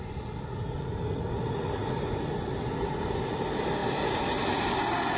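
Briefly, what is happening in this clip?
Turbine engine of a large radio-controlled model jet spooling up with a rising high whine.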